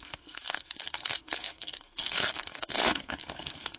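A foil trading-card pack being torn open and crinkled by hand: a run of crackling rips, loudest about two and three seconds in.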